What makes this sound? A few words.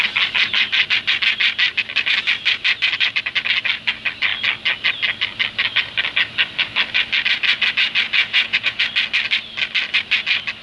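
heron chicks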